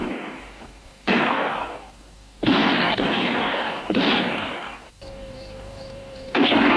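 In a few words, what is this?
gunshot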